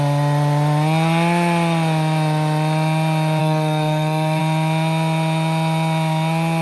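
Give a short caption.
Chainsaw on an Alaskan mill running under load as it rips lengthwise through a log. The engine holds a steady high note that dips briefly and recovers several times as the chain bites.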